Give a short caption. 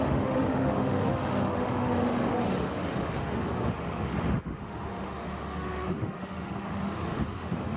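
Scania 'Jacaré' truck's diesel engine running, its pitch climbing and dropping several times as it revs, with two sharp clicks.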